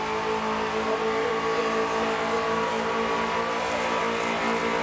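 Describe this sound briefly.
Holden Commodore ute doing a burnout: the engine is held at high revs while the rear tyres spin and smoke.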